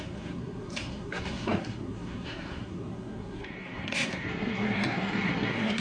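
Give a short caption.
Paper tea-sachet wrapper handled and torn open, short rustles and sharp clicks.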